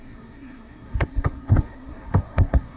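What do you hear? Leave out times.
Computer keyboard being typed on: about a dozen sharp, irregularly spaced keystroke clicks over a faint steady hum.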